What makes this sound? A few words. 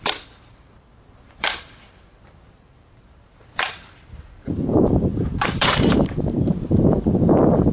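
softball bat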